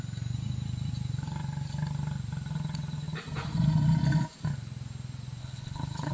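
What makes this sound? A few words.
leopard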